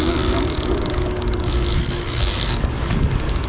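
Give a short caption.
Spinning reel ticking in fast, even clicks, in two spells, as a hooked steelhead is played, over a steady low rumble.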